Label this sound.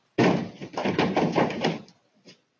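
deer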